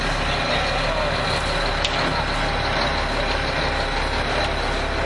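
Concrete mixer truck's engine running steadily, a low, even drone.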